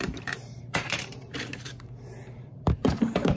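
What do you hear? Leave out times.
Handling noise from a phone camera being picked up and moved.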